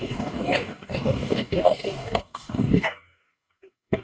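Loud human shouts and yells, with sharp peaks about two and three seconds in, cutting off suddenly about three seconds in.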